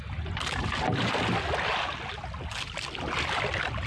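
Water splashing and sloshing against the hull of a small wooden boat, with a few sharp knocks, as a handline is worked over the side.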